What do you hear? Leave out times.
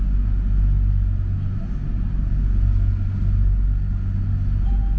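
Mitsubishi Crystal Mover C810A rubber-tyred light rail car running along its guideway, heard from on board as a steady low rumble.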